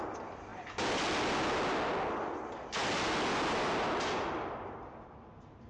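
Two shots from a Smith & Wesson M&P AR-15 rifle, about a second in and about two seconds later. Each is loud enough to overload the recording and rings on in the indoor range's echo.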